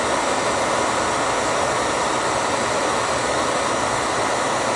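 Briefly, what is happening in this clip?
Handheld electric hot-air tool blowing steadily, a constant rushing hum, used to melt and blend coloured pencil on canvas.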